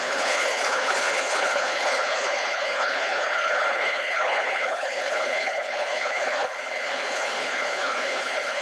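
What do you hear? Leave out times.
Handheld hair dryer switched on and running steadily, blowing air with a constant motor hum and a faint whine, drying wet acrylic paint.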